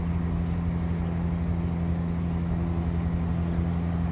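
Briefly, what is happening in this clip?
A steady low mechanical hum.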